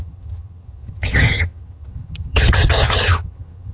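Breath noise close to the microphone: a short hissing breath about a second in, then a louder, longer burst of breath that hits the microphone.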